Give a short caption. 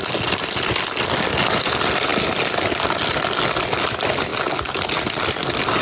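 Plastic zip-top bag crinkling as it is shaken and kneaded with raw chicken leg quarters and seasonings inside, coating the chicken.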